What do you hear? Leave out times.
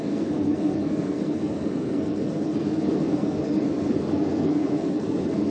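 Steady rush of extreme thunderstorm wind, gusting to around 100 mph, heard from indoors through a closed window, with a faint steady hum running under it.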